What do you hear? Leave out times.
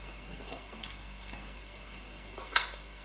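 Close-up mouth sounds of eating fish with the fingers: chewing.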